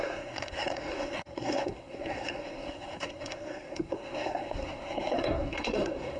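Mountain bike riding up a wet concrete slipway: tyre noise on the wet surface with scattered clicks and rattles from the bike, a low rumble coming in about five seconds in, and a quick run of sharp clacks and rattles near the end.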